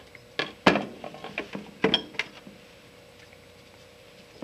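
Metal parts from a Durston ring sizing machine, clinking against each other and the metal solvent bucket as they are scrubbed clean with a brush. A handful of sharp clinks come in the first couple of seconds, the loudest about a second in.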